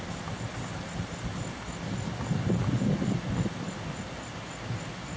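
Insects trilling: a steady high-pitched buzz, with a fainter chirp repeating at an even pace beneath it. A soft low rustle comes about two seconds in.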